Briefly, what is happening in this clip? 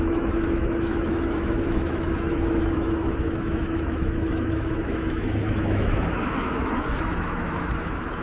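Road traffic passing close by.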